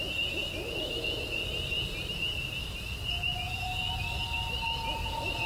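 Night-time forest ambience: insects chirring in a steady, fast, high trill over a low rumble. A long, held tone joins about three seconds in.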